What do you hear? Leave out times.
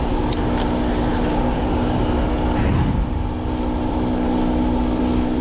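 Motorcycle engine running at a steady note under heavy wind rumble on the microphone while riding.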